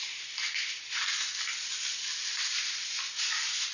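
Soft, uneven crinkling and rustling of small product packaging being handled and opened.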